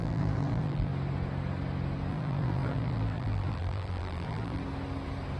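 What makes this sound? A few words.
footsteps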